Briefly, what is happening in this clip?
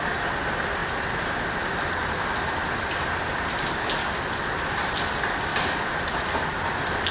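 Heavy rain falling steadily on wet pavement and grass: a constant even hiss dotted with many sharp individual drop ticks.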